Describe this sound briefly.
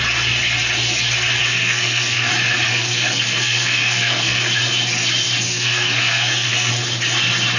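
A gouge cutting into a large poplar blank spinning on a big wood lathe, more than three feet across. It tears off thick ribbons of shavings with a steady, loud hiss, over a steady low hum from the lathe.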